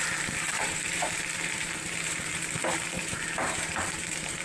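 A spatula stirring broken-wheat upma in a nonstick pan, scraping through the grains over a faint steady sizzle, with three sharper scrapes against the pan in the second half.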